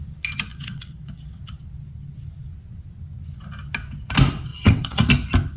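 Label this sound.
knife sharpener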